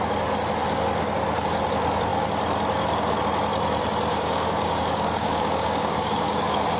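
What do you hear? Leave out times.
Water rushing through the open sluice gates of a dam in flood, a steady roar.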